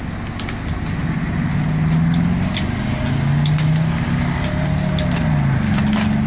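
Low engine-like hum whose pitch slides slowly down and up, loudest in the middle. Over it come scattered light clicks and rustling as the spinner's fabric, wire and rods are handled.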